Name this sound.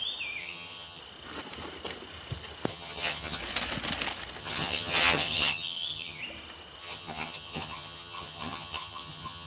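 bird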